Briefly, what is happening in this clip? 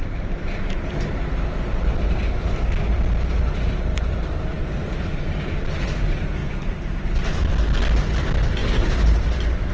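Mercedes-Benz O 405 N city bus running, a heavy low engine rumble.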